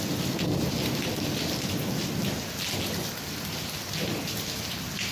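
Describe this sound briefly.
Steady rain falling.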